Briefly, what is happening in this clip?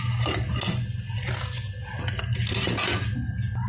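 A spatula scraping and knocking against a metal pot as macaroni is stirred, in irregular clatters.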